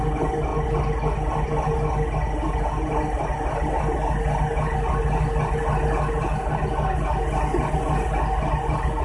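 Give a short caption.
A tow truck's engine runs steadily with a low hum.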